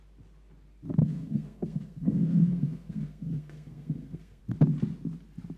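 Handling noise from a floor-stand microphone being adjusted, heard through the PA: irregular low thumps, rubbing and knocks starting about a second in, with one sharp knock near the end. A low mains hum sits under it throughout.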